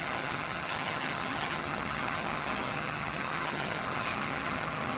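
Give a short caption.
New Holland TL100 tractor's diesel engine running steadily while the Hustler SL360X bale feeder on its loader unrolls a round hay bale, with scattered short knocks from the machinery.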